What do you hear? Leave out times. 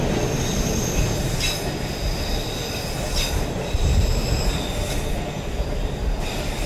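Freight train's container wagons rolling past at speed: a continuous heavy rumble, clacks as the wheels cross rail joints, and high wheel squeal that comes and goes.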